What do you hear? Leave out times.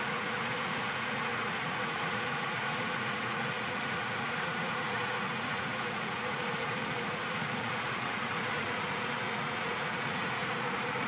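John Deere 8000R-series tractor pulling an Amadas peanut combine while harvesting, the tractor engine and the combine's machinery running steadily, with a constant whine over the running noise.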